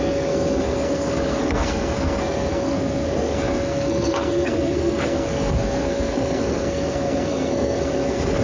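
Electric blower of an inflatable bounce house running steadily with a constant hum. A single thump comes a little under one and a half seconds in.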